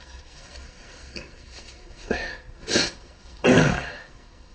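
A man's short coughs and throat-clearing, three bursts in the second half with the last the loudest, from a throat burning after extremely hot peppered nuts.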